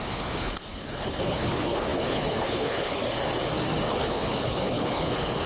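High-pressure car-wash wand spraying water onto a dirt bike's rear wheel and the concrete floor: a steady hiss of spray, with a brief dip about half a second in.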